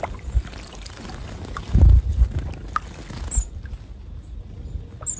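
Small white-eyes bathing in a bird bath: fluttering wings and splashing water, loudest in a burst about one and a half seconds in, with smaller splashes around it. Two short, high chirps come in the second half.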